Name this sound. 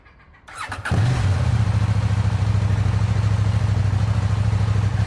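motorcycle exhaust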